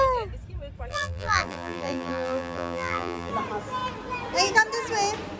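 A young child's high voice rises and falls over the low rumble of a moving car. About one and a half seconds in, that sound cuts off and gives way to fainter children's voices and chatter in an indoor play centre.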